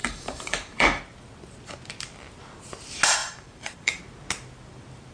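Plastic powder compact and makeup tools clicking and tapping while face powder is applied: a scatter of sharp clicks, the loudest about half a second in and again about three seconds in.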